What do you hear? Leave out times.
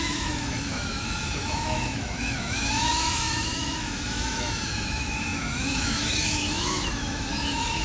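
GEPRC CineLog35 ducted cinewhoop quadcopter's motors and propellers whining, the pitch rising and falling over and over with the pilot's throttle changes, over a steady low rumble.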